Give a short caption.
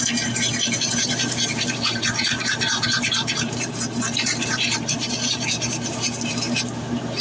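Manual toothbrush scrubbing teeth.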